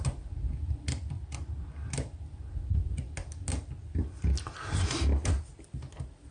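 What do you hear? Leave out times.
Lock pick clicking and scraping against the pin stack inside a euro-profile cylinder lock while it is being picked under tension: light metallic clicks at an irregular pace.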